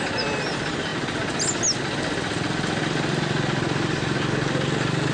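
A motor engine idling steadily, its low hum coming up about halfway through over a noisy outdoor background. A few short high squeaks come near the start and again about one and a half seconds in.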